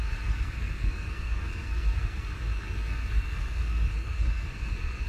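Honda NX400 Falcon's single-cylinder engine running while the motorcycle rides along a wet road, under a heavy, steady wind rumble on the camera's built-in microphone. A short whoosh comes just before the end.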